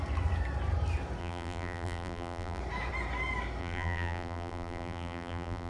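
A rooster crowing once, a drawn-out call that rises and falls about three seconds in, over a steady low rumble.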